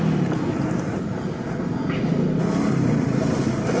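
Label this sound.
engine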